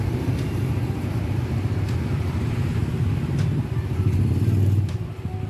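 Yamaha Mio Sporty scooter's single-cylinder four-stroke engine running, getting louder for about a second and a half near the end and then easing back toward idle. It runs on a freshly fitted wet battery and new wiring.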